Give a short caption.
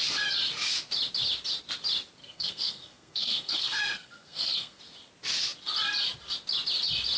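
Small birds chirping: a near-continuous run of short, high chirps with brief pauses between runs.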